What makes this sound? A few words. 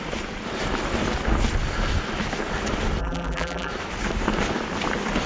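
mountain bike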